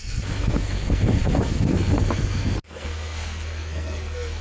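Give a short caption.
Insects chirring in a fast, even pulse over gusts of wind buffeting the microphone.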